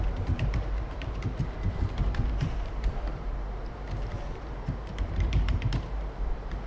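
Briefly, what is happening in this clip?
Laptop keyboard being typed on: irregular light key taps while a login and password are entered.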